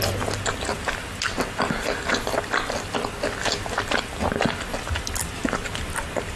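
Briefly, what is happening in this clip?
Close-up eating of crispy fried chicken: biting into the breaded coating and chewing, a steady string of small crunches and clicks.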